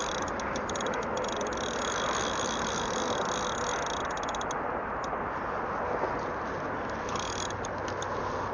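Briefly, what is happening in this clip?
Drag of a Daiwa Regal Bite Run spinning reel clicking fast as a hooked carp runs and pulls line off the spool, screaming off the reel.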